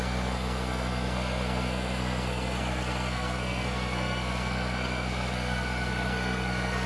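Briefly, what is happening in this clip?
Compact tractor's diesel engine running steadily at a constant speed while it drives a rear rotary tiller through garden soil.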